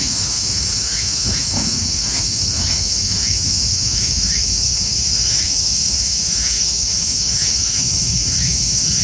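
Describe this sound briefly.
Steady, high-pitched chirring of insects.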